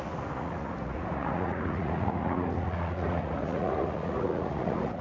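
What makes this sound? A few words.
engine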